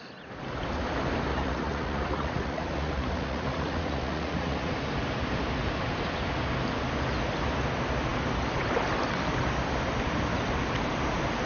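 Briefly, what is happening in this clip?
Water sloshing and trickling around a kayak, with high chirps and a few sharp knocks.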